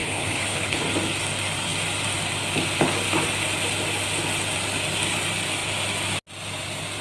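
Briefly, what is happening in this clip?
Ground green-chili spice paste sizzling steadily in oil in a frying pan, with a few sharp clicks of a spatula against the pan.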